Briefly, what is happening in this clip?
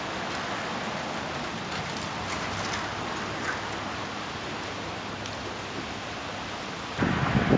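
Steady rush of water flowing under a riveted steel bridge.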